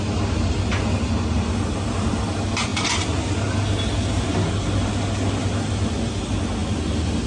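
Steady rumbling ambience of a busy street-food kitchen, with a low hum under it, and a quick clatter of metal utensils about three seconds in.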